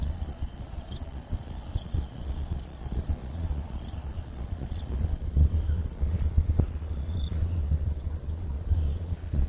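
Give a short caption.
Insects trilling in one high, unbroken tone.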